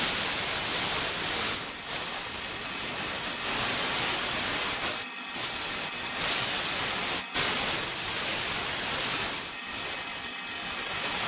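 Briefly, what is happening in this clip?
Sanding a spinning wooden workpiece on a wood lathe: a steady hissing rub of abrasive on the turning wood, with the lathe running.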